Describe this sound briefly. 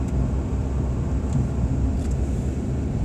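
Car engine and road noise heard from inside the cabin while driving, steady throughout.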